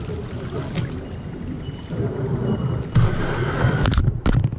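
Kayak paddling in a creek: paddle strokes and water sloshing and dripping, growing louder about three seconds in. Two sharp knocks follow about four seconds in, as the paddle blade passes close by.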